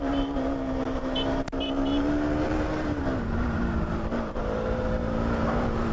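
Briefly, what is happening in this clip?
KTM Duke 200's single-cylinder engine running at a steady cruise.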